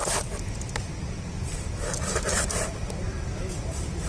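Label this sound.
knife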